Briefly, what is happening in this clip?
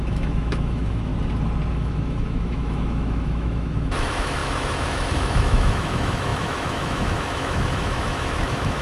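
John Deere loader tractor's diesel engine running steadily at a constant speed.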